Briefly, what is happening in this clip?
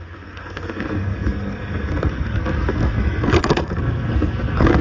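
Arora motor scooter being ridden through traffic, its engine running under a dense low rumble of riding noise.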